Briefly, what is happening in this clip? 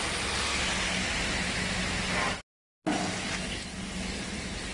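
Battered fish fillets deep-frying in a commercial fryer.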